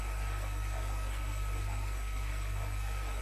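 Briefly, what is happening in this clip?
Water swirling down through a homemade two-bottle vortexer, two bottle caps glued together with a hole between them, trickling faintly. A steady low hum lies under it, with a faint steady high tone.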